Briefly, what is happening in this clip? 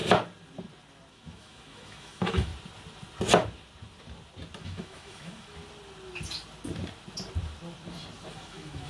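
Kitchen knife cutting through a raw yam and knocking on a plastic chopping board: irregular sharp chops.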